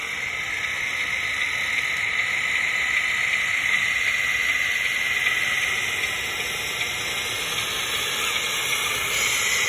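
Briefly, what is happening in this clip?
1:14 scale RC tractor-trailer's electric motor and gearbox whining steadily as it pulls a heavy lowboy load at crawling speed.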